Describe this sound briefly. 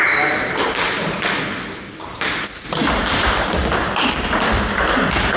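Table tennis rally: the ball clicking back and forth off bats and table in quick runs of sharp ticks. Between rallies come louder bursts of indistinct voices.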